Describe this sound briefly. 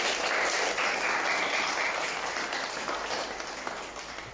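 Audience applauding.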